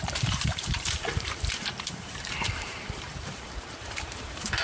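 Horses moving about at close range: scattered soft thuds and clicks, with a louder sound near the end.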